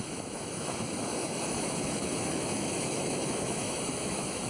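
Ocean surf breaking and washing up the sand in a steady rush of foam, swelling to its loudest a little past the middle.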